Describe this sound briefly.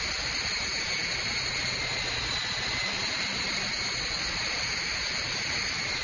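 Nano R/C helicopter's electric motors and rotors in flight: a steady high-pitched whine over airy hiss, its pitch wavering slightly now and then.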